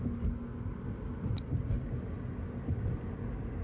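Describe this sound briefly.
Road and engine rumble heard inside a moving car's cabin, a steady low drone.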